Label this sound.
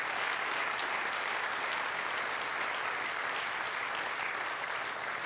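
applause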